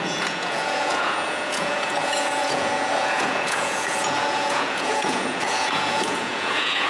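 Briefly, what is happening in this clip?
Hydraulic pipe bending machine working through its bend cycles: a hum that comes and goes with each stroke, with clicks and metallic clanks as the tube is clamped and bent.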